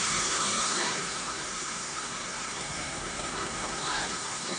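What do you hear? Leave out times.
Old electric hand sander running steadily, shaking a clamped stainless steel tray of hot water and degreaser, so the tray and liquid buzz and rattle as a makeshift ultrasonic-style parts cleaner.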